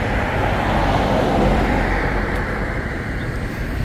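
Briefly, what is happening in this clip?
Road traffic: a vehicle going by.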